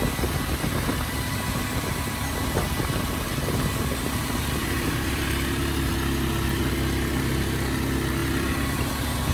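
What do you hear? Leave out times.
John Deere 8520 tractor pulling a planter across a field, its diesel engine running steadily under load with a rough low rumble.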